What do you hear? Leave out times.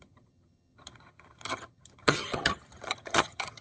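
Plastic swimbait packaging being handled and opened by hand.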